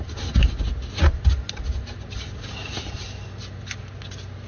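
A Mazda 2.5L engine's ribbed serpentine belt being worked off its pulley by hand while the tensioner is held back with a wrench: rubber rubbing and scraping, with a few dull knocks in the first two seconds, the loudest just over half a second in.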